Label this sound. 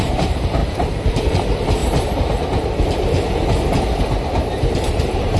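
diesel train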